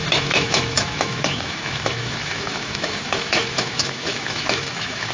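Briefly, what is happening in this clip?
A metal spatula stirring onion, garlic, ginger and fermented fish frying in a wok, over a soft sizzle.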